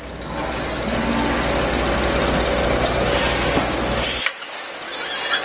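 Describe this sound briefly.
Motor-driven rim-trimming machine running as a steel LPG cylinder half-shell spins against its rotary cutter, a steady low hum with scraping and sharp metal clicks from the curling steel strip.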